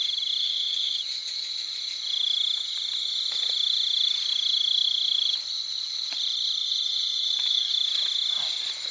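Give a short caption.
Night insects calling: a steady high-pitched drone.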